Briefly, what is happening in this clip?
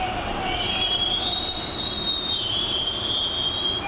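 Bombardier T1 subway car running in the tunnel, heard from inside the car: a loud, steady rumble of wheels on rail.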